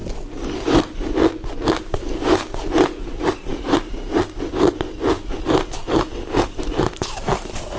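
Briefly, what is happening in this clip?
Close-up biting and chewing of a frosty sweet ice bar: continuous crunching and crackling of ice between the teeth in a steady chewing rhythm.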